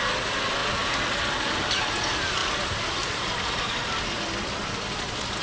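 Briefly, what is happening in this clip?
Steady din of a busy street-food stall with indistinct voices in the background, around a closed shrimp-cracker press.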